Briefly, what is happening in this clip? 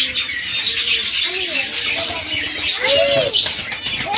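A roomful of caged budgerigars and small finches chirping and chattering at once in a dense, continuous twitter, with some lower gliding notes underneath.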